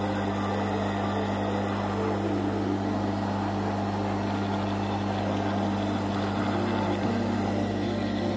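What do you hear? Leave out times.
Steady electric hum and fan whir of hot-air soldering equipment running while it heats a circuit board.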